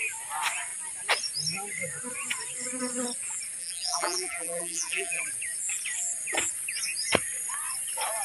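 Birds chirping and calling over a steady high-pitched insect drone, with a few sharp clicks, the loudest about three quarters of the way in.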